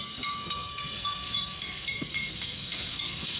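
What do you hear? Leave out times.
Saxon IV K narrow-gauge articulated steam locomotive working a train: steady exhaust chuffs that grow louder as it approaches.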